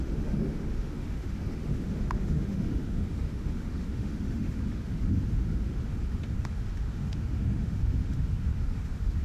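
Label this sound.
thunder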